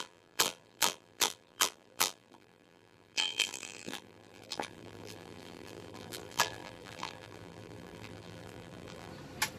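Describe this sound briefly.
Hammer striking a welded steel swing arm on a wooden block.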